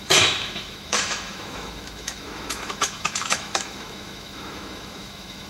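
Cyma CM707 spring-powered bolt-action airsoft sniper rifle firing one shot with a sharp crack, followed under a second later by a fainter crack. About one and a half seconds in comes a quick run of seven or so small metallic clicks, the bolt being worked to cock the spring and chamber the next BB.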